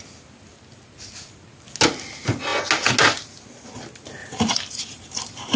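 Small handling sounds: a cluster of clicks and rustles about one and a half seconds in, then a few fainter ones. They come from gloved hands working a plated ring free of a small metal alligator clip.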